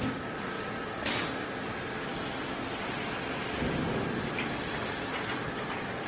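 Automatic glass bottle washing machine running, a steady mechanical din from its chain-driven bottle carriers. One sharp clank comes about one and a half seconds in, and a thin high whine runs for a couple of seconds midway.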